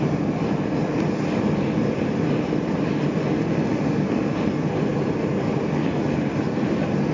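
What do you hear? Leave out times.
Gas forge burner running with a steady, loud rushing noise while steel parts heat for hardening.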